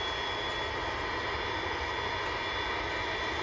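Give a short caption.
McDonnell Douglas MD-82 jet engines running on the runway: a steady jet roar with a high whine whose pitch creeps gently upward.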